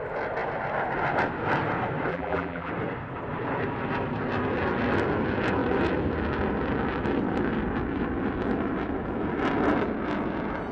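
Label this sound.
jet engine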